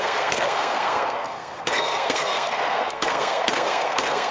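A string of pistol shots, unevenly spaced, each with a loud ringing tail, and a steel target ringing after a hit about two seconds in.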